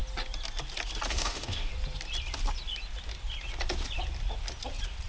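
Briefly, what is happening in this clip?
Chickens clucking and calling softly as hens come out of the coop and down its wooden ramp, with scattered sharp knocks and wing flaps. A steady low rumble of wind on the microphone runs underneath.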